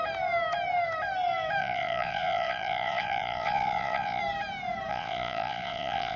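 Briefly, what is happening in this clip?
Several convoy vehicle sirens sounding together.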